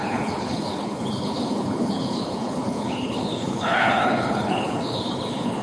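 Small birds chirping faintly, with one short, harsh call from an unidentified animal about four seconds in. It is a call he has never heard before and thinks could be a spring rutting or mating call.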